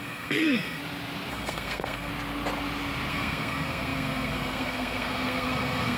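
A brief loud cough or throat-clear about half a second in. Then a vehicle's steady low engine hum grows slowly louder as it approaches.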